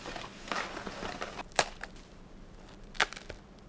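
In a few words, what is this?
rice chips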